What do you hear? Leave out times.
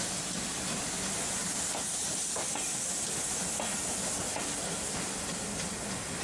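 GWR 28xx 2-8-0 steam locomotive pulling away with its train, steam hissing throughout.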